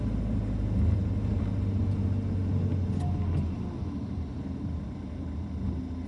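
Car in motion heard from inside the cabin: a steady low engine and road rumble that eases off about three and a half seconds in. A single short click near the end.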